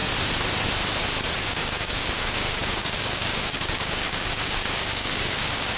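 Steady hiss of an old film soundtrack, with no other sound in it.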